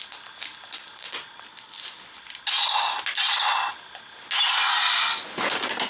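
Small plastic clicks as a toy wrist brace is handled. Then come two rasping rips of about a second each, near the middle and again about two seconds later, as its hook-and-loop strap is pulled and fastened around the wrist.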